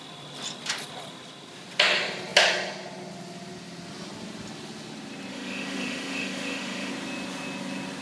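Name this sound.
crane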